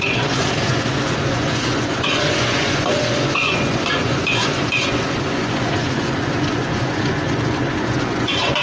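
Instant noodles and egg frying in hot oil in a wok, a steady sizzle. A spatula scrapes and taps against the pan several times in the first five seconds and again near the end.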